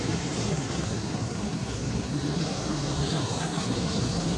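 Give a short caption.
Eurocopter EC135 helicopter's twin turbine engines and rotor running on the ground: a steady drone with a whine.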